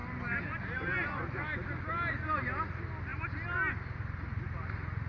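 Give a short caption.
Several voices of football players talking and calling out across the field, faint and overlapping, over a steady low rumble.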